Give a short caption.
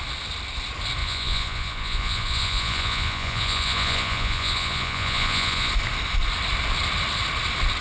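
Wind buffeting a helmet- or head-mounted GoPro in its housing and water rushing past a kiteboard planing over choppy sea, a steady rushing noise with a deep rumble.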